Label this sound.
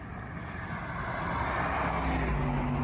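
road traffic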